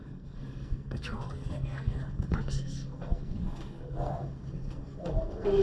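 A sigh, then soft whispering and hushed voices over a steady low hum.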